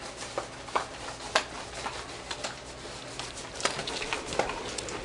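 Handling noise: scattered light taps and clicks over soft rustling, as a person moves about close to the camera.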